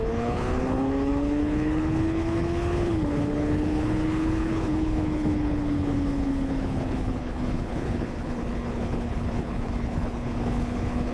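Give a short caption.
Sport motorcycle engine accelerating hard.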